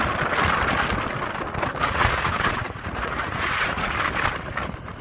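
Jet engine roar of a Boeing 737 airliner on landing approach overhead, gear down, a steady rushing noise that eases off near the end. Wind buffets the microphone throughout.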